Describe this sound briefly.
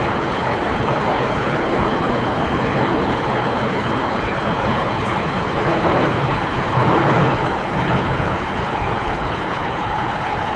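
Odakyu 1000 series electric commuter train running between stations, heard from inside the car.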